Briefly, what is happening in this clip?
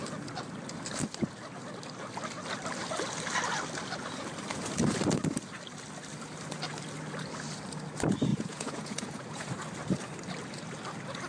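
Water lapping and trickling against a stone edge while mute swans, ducks and pigeons feed.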